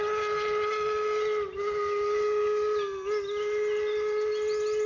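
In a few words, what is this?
steam whistle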